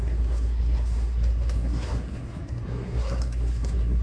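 Steady low room hum, with a couple of faint, brief pitched sounds in the middle.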